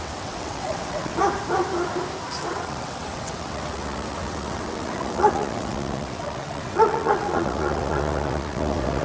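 A dog whining and yipping a few times: short calls about one and a half seconds in, again around five and a half seconds, and a longer run around seven seconds, over a low steady hum.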